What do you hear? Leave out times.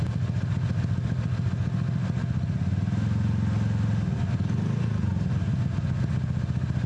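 Honda PCX 150 scooter's single-cylinder four-stroke engine running through an aftermarket Akrapovic racing exhaust fitted with a dB killer, giving a bassy but mellow note.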